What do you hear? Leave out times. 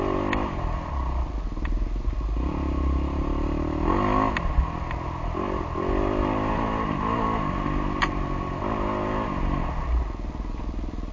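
GasGas dirt bike engine revving up and down over and over as the throttle is worked along the trail, with a couple of sharp knocks from the bike clattering over the ground.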